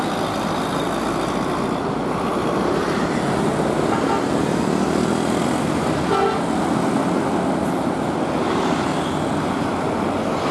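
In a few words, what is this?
road traffic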